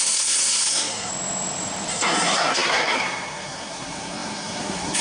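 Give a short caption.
Wire-feed welding arc on a steel angle-bar joint.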